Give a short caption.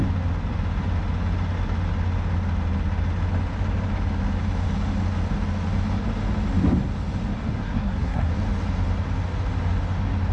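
Heavy diesel engines running steadily as a CAT log loader works beside an idling Kenworth T800 logging truck.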